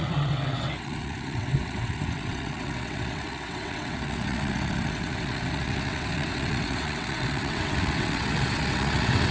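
John Deere 5050D tractor's three-cylinder diesel engine running steadily as it pulls a rotavator puddling a flooded paddy field, growing gradually louder as it comes closer.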